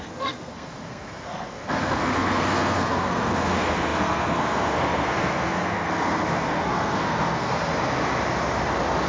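Road traffic noise: a steady wash of passing cars with a low engine hum, jumping suddenly louder about one and a half seconds in and staying loud.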